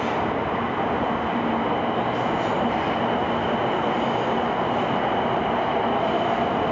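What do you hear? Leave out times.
Shinkansen bullet train pulling into a station platform: a loud, steady rush and rumble of the cars sliding past.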